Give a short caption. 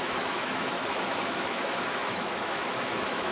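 Floodwater rushing fast and churning through a flooded street: a steady, loud rush of water.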